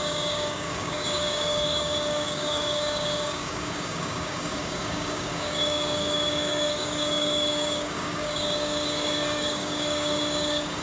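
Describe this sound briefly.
SM-1325A4 four-head CNC router running.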